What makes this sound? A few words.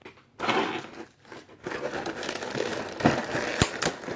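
plastic packaging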